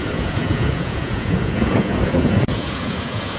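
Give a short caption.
Sea surf breaking on rocks.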